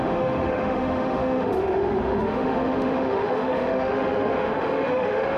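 Many carcross buggies' high-revving motorcycle engines running together as the field launches off the start grid and accelerates away, their pitches shifting up and down.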